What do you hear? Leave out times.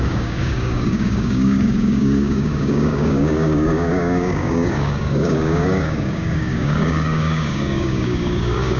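Yamaha YZ250 two-stroke dirt bike engine heard from the rider's seat, revving up and dropping back over and over as the throttle is worked along the motocross track. Its pitch climbs and falls repeatedly.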